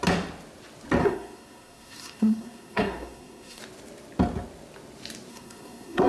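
Chunks of banana dropped one at a time into an empty plastic blender pitcher, each landing with a dull thud that rings briefly in the jar. There are about six thuds, one to two seconds apart, and the loudest comes near the end.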